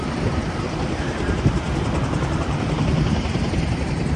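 Steady low drone of a distant aircraft engine over outdoor background noise.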